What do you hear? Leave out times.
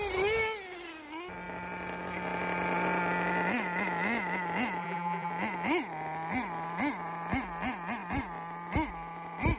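Tamiya Nitrage's FR-32FX 5.2cc two-stroke nitro engine running at a high pitch, revving up and down, its pitch rising and falling several times.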